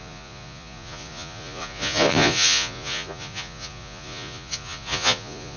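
Cardboard LP record jackets being handled: a loud scraping rustle about two seconds in as a jacket is slid and set down against the stack, then a few sharp taps and scrapes near the end as it is picked up again.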